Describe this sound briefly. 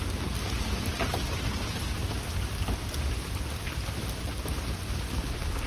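Steady rainfall, with scattered single drops ticking close by.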